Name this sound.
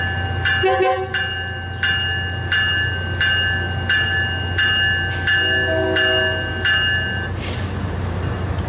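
train bell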